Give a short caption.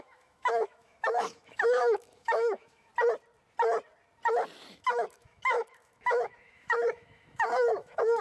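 One-year-old Walker hound barking at a caged raccoon.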